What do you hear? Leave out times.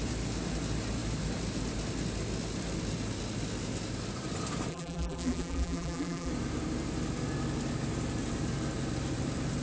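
A vehicle's engine pulling steadily uphill, with steady road noise.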